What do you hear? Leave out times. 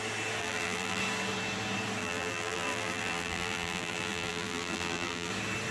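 Sebo X4 upright vacuum cleaner running on carpet with a steady motor whine.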